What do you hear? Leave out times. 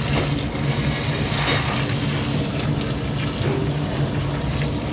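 Water running steadily, as from a kitchen tap, over a steady low hum.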